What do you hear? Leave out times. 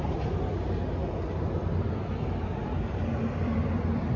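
Engine of a 1935 Ford sedan idling steadily, heard close up at the open engine bay.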